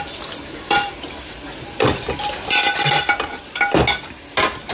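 Dishes and cutlery clinking and knocking together while being washed by hand in a sink: about half a dozen sharp clinks, some ringing briefly, over the steady hiss of the tap left running.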